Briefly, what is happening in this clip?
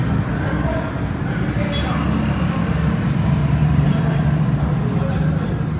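A steady low engine hum over street noise, with faint voices in the background.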